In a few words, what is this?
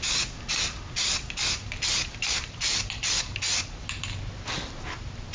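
spray paint can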